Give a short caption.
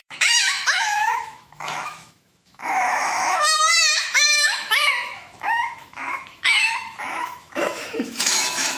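Puppies whining and yipping: a string of short, high calls that bend up and down in pitch.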